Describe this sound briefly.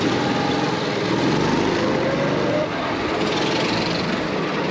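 Rental go-kart's small petrol engine running hard, its pitch rising and falling as the kart speeds up and slows through the corners.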